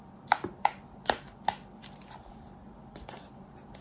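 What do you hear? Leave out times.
Instant noodles being stirred and mixed in a cup with a plastic fork: irregular light clicks and taps of the fork against the cup, about half a dozen.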